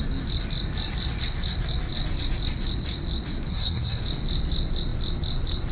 Early in the morning, At the lake, Insects sounds
Binaural recordings, Sony PCM D50